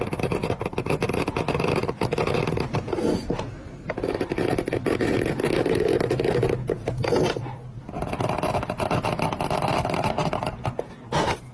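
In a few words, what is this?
metal engraving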